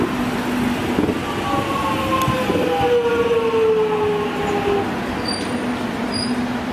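Electric train slowing, its traction motor whine gliding steadily down in pitch over the rumble of the wheels on the rails. Two short high pips near the end.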